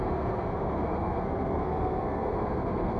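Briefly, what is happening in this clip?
Steady rush of wind and engine hum from a motor scooter being ridden through city traffic at a constant speed.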